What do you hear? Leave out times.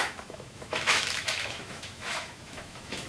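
Small pieces of fused glass clicking and rattling in a plastic compartment box as they are sorted through by hand: a string of sharp clicks with short scraping rattles between them.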